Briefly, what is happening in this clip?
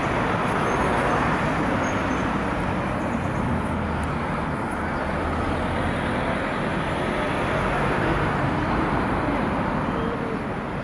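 Alstom Citadis trams running past at close range: low humming drive tones over the rolling of steel wheels on the rails.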